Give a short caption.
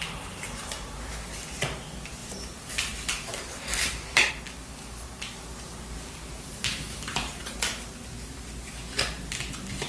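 Scattered light clicks and taps of small objects being handled on a table, a few of them sharper, over a steady low hum.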